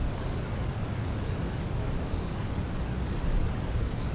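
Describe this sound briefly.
Forest ambience.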